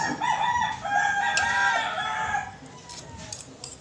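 A rooster crowing once: one call of about two and a half seconds in several rising-and-falling segments, starting right at the beginning. A few faint sharp clicks follow near the end.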